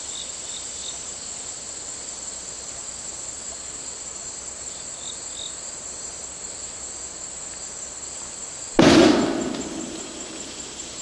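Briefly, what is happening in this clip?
Pyrotechnic IED-simulator charges detonating, each a sharp bang that trails off in a long echo through the woods.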